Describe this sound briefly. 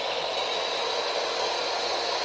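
Old Delta miter saw's motor and blade running free at full speed on a test run, with a steady high whine.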